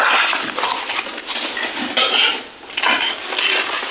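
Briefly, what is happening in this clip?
Dry corn husks rustling and tearing as fresh ears of corn are husked by hand, in irregular crackly bursts.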